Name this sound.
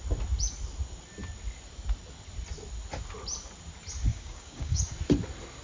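bird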